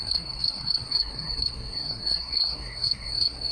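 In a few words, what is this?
cricket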